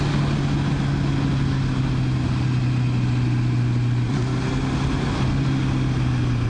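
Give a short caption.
Honda CB650R's inline-four engine running on the move.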